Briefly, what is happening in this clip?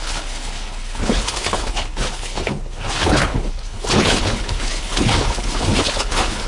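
Plastic garbage bags rustling and crinkling as hands pull them open and dig through them.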